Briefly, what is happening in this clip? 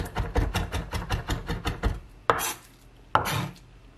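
Cleaver chopping raw peeled shrimp on a bamboo cutting board, mincing them into a paste.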